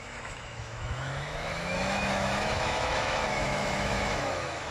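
Off-road vehicle's engine revving up over the first two seconds, held high, then easing off near the end as it pulls away through deep snow.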